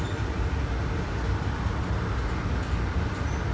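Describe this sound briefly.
Automatic taftoon bread machine running: a steady low mechanical rumble with a faint high whine, and a few sharp clicks scattered through.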